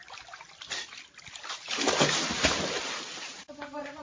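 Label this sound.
laughter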